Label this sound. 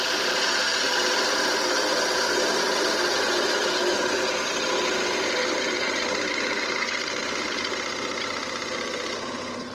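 wood lathe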